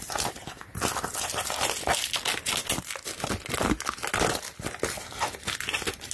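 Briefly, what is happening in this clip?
Clear plastic shrink wrap being torn and peeled off a small cardboard box, crinkling continuously.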